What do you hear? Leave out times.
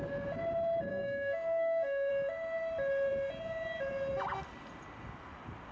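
Several emergency-vehicle sirens sounding over one another.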